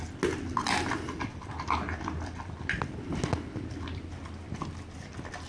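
Husky chewing on rotisserie chicken bones: a handful of sharp, irregular crunches of bone between its teeth, the sharpest about three and a half seconds in.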